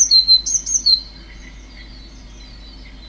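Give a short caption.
A tit singing.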